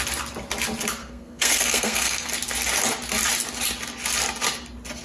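Heavy-duty aluminium foil being scrunched and folded closed by hand, a dense crinkling crackle with a short pause about half a second in and one sharp crackle around the middle.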